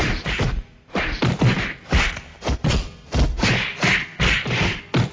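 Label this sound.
camera handling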